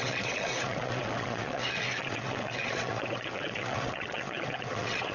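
A power tool's motor running steadily with a low hum, along with a coarse grinding or sanding noise that rises and falls as the walnut handle blank is worked against it.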